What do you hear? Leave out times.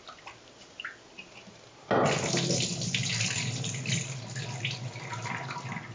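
Rice being rinsed in an aluminium pressure cooker: small swishes and knocks as it is swirled by hand.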